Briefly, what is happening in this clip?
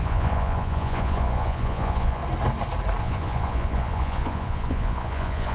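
Car driving on a dusty dirt road: a steady low rumble of engine and tyres on loose ground.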